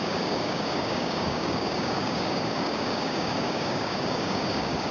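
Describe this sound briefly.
Whitewater rapid rushing and churning steadily, a loud continuous roar of fast water over rocks.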